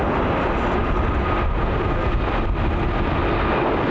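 Qatar Airways Airbus A350 jet engines at takeoff thrust, heard from a distance as a steady rumble with a faint steady whine above it.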